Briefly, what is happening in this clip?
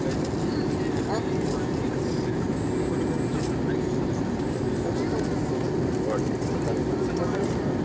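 Steady, loud cabin noise of a jet airliner in flight: engine and airflow roar with a constant low hum, heard from a window seat.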